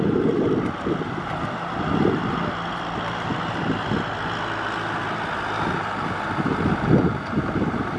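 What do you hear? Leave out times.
Kubota M6040SU tractor's diesel engine running steadily under load while its rotary tiller churns through dry soil, with irregular gusts of wind buffeting the microphone.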